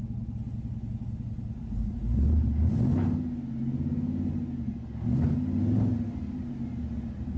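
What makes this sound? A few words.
car engine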